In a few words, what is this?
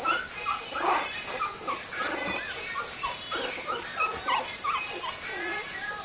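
puppy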